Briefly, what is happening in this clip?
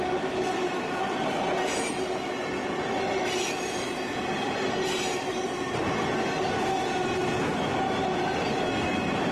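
Freight train of auto rack cars rolling past, wheels rumbling with a few sharp clicks and a steady high-pitched tone over them.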